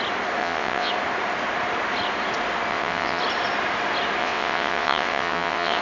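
Short, falling bird chirps about once a second over a faint steady hiss with a thin constant tone from a distant approaching freight train.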